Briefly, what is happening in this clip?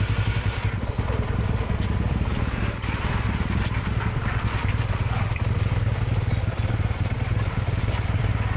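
Yamaha Sniper 150's single-cylinder four-stroke engine idling steadily while a hose nozzle sprays water over the bike, the spray hissing and spattering on the bodywork.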